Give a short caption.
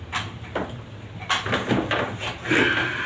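Irregular clicks, taps and rustling from hands working on the plastic casing of a wall-mounted split air conditioner's indoor unit.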